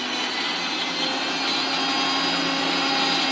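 Electric mixer grinder running steadily with its small jar, grinding garlic into a paste.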